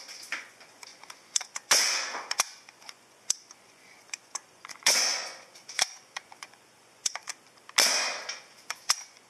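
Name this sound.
air rifle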